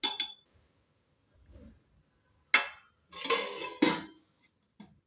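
Steel spoon clinking against a steel cooking pot, then a steel lid set onto the pot with a scrape and a sharp clank about four seconds in.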